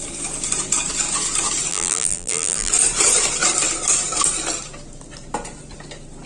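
Wire whisk stirring a cocoa mixture in an enamel saucepan, its wires ticking and scraping rapidly against the pan. The stirring is faint and stops about four and a half seconds in.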